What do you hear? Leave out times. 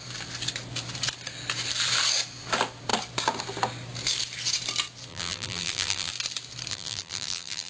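A cardboard trading-card box being torn open and its contents pulled out: scraping, clicking and tearing of cardboard and plastic wrap, over a steady low hum.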